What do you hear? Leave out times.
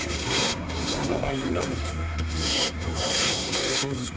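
Hand-held abrasive sanding a spinning mallee burl and resin pen blank on a wood lathe: a steady, rasping rub over the lathe's low hum.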